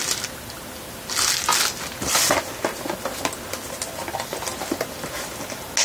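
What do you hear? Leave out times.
Crinkling and tearing of a Funko Mystery Mini blind box's foil bag as it is handled and opened, with clicks from the cardboard box and small vinyl figures being handled.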